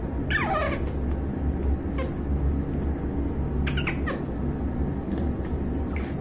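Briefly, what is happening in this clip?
Newborn monkey crying while being bathed: a few short, high squeals that slide down in pitch.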